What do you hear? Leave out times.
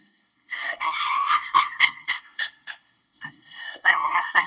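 A person shrieking with high-pitched laughter.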